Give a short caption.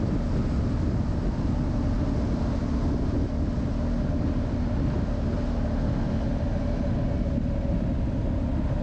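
BMW R 1250 GS flat-twin boxer engine running at road speed under heavy wind noise on a helmet-mounted action-camera microphone.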